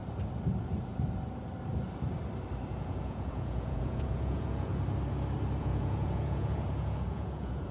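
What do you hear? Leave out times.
Semi-truck running at highway cruising speed, heard from inside the cab: a steady low engine drone over tyre and road noise, slowly swelling and easing, with a faint high whine that comes and goes.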